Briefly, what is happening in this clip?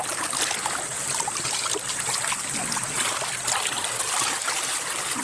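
Shallow muddy stream water rushing and splashing around a person in a ghillie suit lying in it, with many small irregular splashes over a steady wash. A steady high-pitched whine runs underneath.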